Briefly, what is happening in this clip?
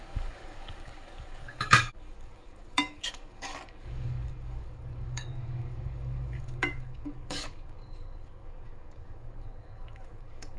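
A steel ladle scraping and stirring through thick soya chunk curry in a pan while the gravy sizzles, with about seven sharp clinks of the ladle against the pan and the serving bowl as it is scooped out.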